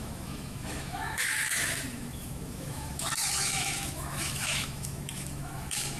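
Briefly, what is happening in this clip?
Small die-cast toy trucks rolling across a hard tile floor, heard as four short whirring, scraping bursts. The last two are the loudest.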